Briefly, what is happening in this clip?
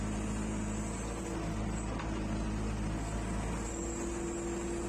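JCB 3DX backhoe loader's diesel engine running steadily, heard from the cab.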